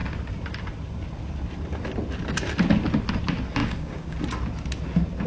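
Home treadmill running with a steady low hum from its motor and belt, with scattered light clicks and taps as a ginger cat walks on the moving belt.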